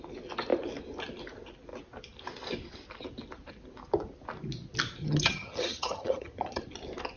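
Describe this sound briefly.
A person chewing a mouthful of pap and grilled meat: many short, irregular soft clicks.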